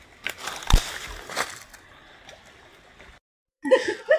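Water splashing and the plastic mosquito net crackling as it is hauled through a shallow stream, with a sharp knock about a second in as the loudest sound. After a sudden cut near the end, women's voices.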